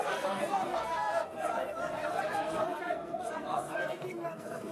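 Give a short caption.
Overlapping chatter from a crowd of people, many voices talking at once with no single speaker.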